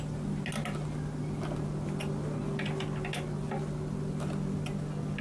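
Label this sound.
socket wrench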